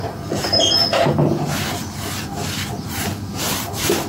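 A cotton cloth rubbing and wiping the underside of a sewing machine around the rotary hook in repeated soft strokes, cleaning dirt out of the mechanism.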